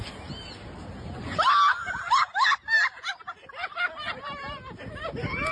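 A steady outdoor rushing noise, then, about one and a half seconds in, loud bursts of high-pitched laughter and shrieking that come in fits and carry on to the end.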